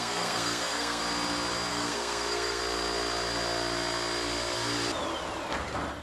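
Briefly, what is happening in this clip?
Handheld electric sheet-metal shear running as it cuts sheet metal: a steady motor hum with a constant high whine.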